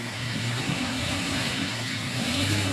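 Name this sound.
SUV engine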